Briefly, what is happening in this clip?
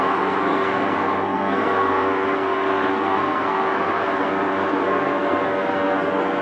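Electric porcelain tile cutting machine running, its motor and water-cooled blade giving a steady hum of several tones over a grinding noise. The sound grows gradually louder as the blade cuts into the tile at a 45-degree angle.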